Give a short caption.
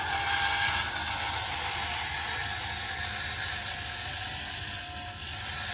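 Small benchtop wood lathe running steadily while a square roughing cutter shaves the spinning pen blank, rounding it over: an even motor hum under a continuous scraping hiss of the cut.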